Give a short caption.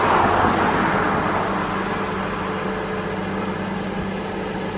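Steady low drone of heavy diesel machinery on the excavator work barge. Road vehicles pass close by.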